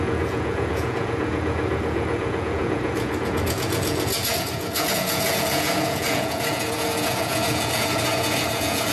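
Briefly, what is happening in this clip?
Wood lathe running with a steady hum.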